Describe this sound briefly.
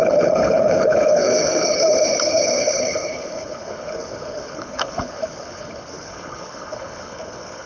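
Scuba diver's breathing through a regulator underwater.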